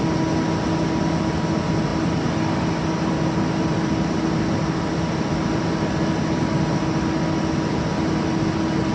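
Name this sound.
vertical lathe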